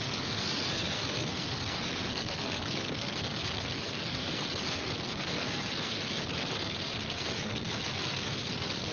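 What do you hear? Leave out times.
Strong winter monsoon wind buffeting the microphone in a loud, steady rush, over the wash of heavy seas breaking along a container ship's hull.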